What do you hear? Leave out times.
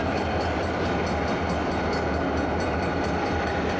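Santa Fe diesel-hauled freight train passing close by: the locomotives' engines hum beneath steady wheel and rail noise as the lead units give way to rolling tank cars.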